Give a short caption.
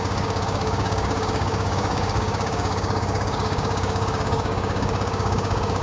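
A boat's engine running steadily while the boat is under way, an even note that does not change.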